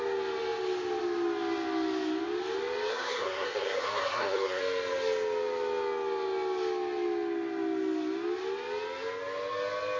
Thunderbolt in Fast Wail
Recorded May 23rd 2022 at noon for the 70 year anniversary of the first siren test in Sedgwick County, Kansas. (April 22, 1952)
50-65 feet from the siren.
This thunderbolt was installed in 1952 and remained until sometime between 2012 and 2015 when the siren head was replaced with a newer bolt. The original controls and blower remain, however.
dual-tone-thunderbolt, federal-signal-siren, thunderbolt, Thunderbolt-1000T, thunderbolt-attack, thunderbolt-fast-wail, tornado-siren, tornado-warning-siren, wichita-kansas, wichita-kansas-tornado-siren